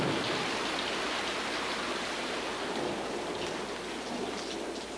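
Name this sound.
rain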